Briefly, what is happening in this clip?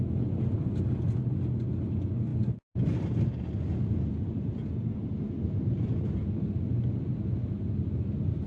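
Steady low road and engine rumble inside a moving car's cabin.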